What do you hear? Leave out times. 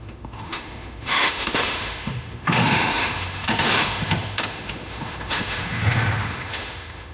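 Rear coilover spring and suspension parts being handled and fitted by hand: scattered metal clicks and knocks.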